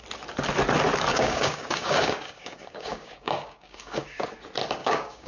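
Snack packaging being handled and opened: a cardboard snack box torn open and plastic-wrapped packs crinkling. After about a second of quiet comes a dense rustle lasting a couple of seconds, then separate sharp crackles.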